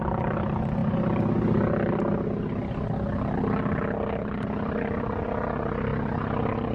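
North American T-28C Trojan's Wright Cyclone radial engine and propeller running in flight during an aerobatic display: a steady drone of many tones whose pitch shifts slightly.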